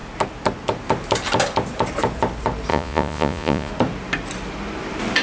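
Chinese cleaver chopping rapidly through glazed barbecued pork onto a thick wooden chopping block, about four to five sharp chops a second. The chops stop after about four seconds, with two single chops near the end.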